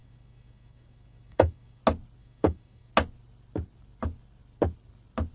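Footsteps: eight faint, evenly spaced steps, about two a second, starting about a second in.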